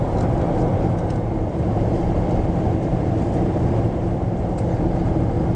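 Boeing 777 cabin noise in flight: the jet engines and the air rushing past the fuselage, heard from a window seat as a deep, steady drone with a faint even hum in it.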